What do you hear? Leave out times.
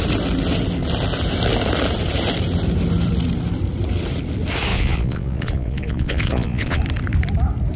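A food wrapper being handled and torn open.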